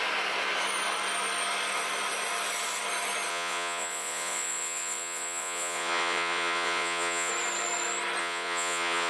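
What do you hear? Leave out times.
Metal lathe running while a twist drill held in the tailstock chuck is fed into the spinning workpiece.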